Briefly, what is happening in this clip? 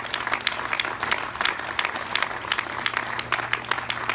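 A crowd applauding, many hands clapping in a dense, steady patter that holds without letting up.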